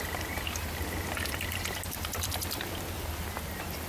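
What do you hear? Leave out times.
A duck dabbling in shallow water.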